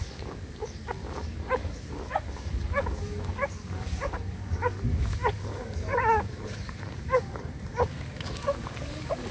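Nursing puppies squeaking and whining as they suckle: short high squeaks about once or twice a second, with one longer wavering whine about two-thirds of the way in.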